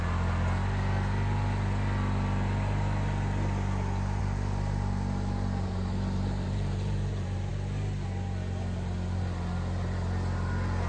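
An engine running steadily at a constant speed, its level dipping slightly about two thirds of the way through.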